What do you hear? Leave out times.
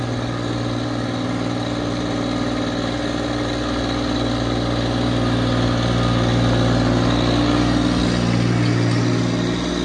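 Massey Ferguson 1723e subcompact tractor's three-cylinder diesel engine running at a steady speed as the tractor drives up, growing steadily louder as it approaches.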